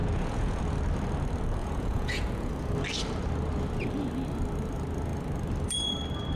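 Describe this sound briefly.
Steady low rumble of wind and tyres from a bike rolling along pavement.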